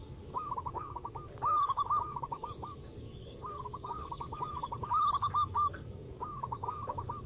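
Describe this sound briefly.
Zebra doves (perkutut) cooing: phrases of short, rapid trilled coo notes repeated over and over.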